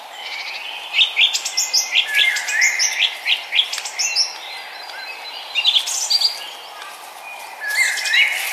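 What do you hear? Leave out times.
Songbirds singing.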